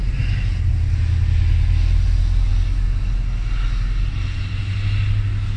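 A car driving along a snow-covered street, its engine running as it passes, over a steady low rumble of blizzard wind on the microphone.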